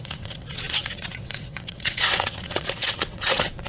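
A 2020-21 Panini Mosaic soccer card pack's wrapper being torn open and crinkled by hand, in several short rustles, the loudest about two seconds and three and a half seconds in.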